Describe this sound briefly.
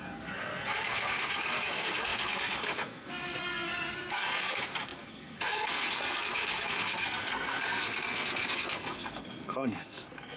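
Motor scooter riding through a flooded, muddy road, its wheels churning and spraying the brown water.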